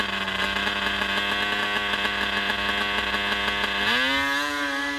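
Racing snowmobile engine running at steady revs on the drag start line, then revving up about four seconds in and holding at the higher pitch.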